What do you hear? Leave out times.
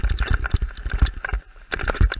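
A mountain bike riding fast down a rough dirt and rock singletrack, heard from the rider's own camera. Dense rattling and knocking from the bike over bumps and low rumbling buffeting.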